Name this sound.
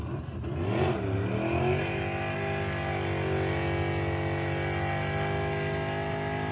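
car engine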